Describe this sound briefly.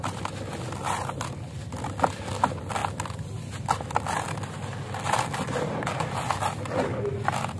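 Hands crushing and crumbling a dry, gravelly block of cast black concrete: a dense, continuous crunching and crackling with irregular louder crunches, as grit and small stones pour into a plastic tub.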